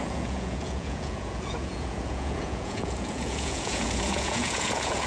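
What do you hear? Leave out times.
Heavy diesel earthmoving machinery at work moving stone fill.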